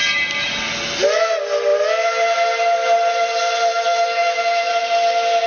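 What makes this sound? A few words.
steam locomotive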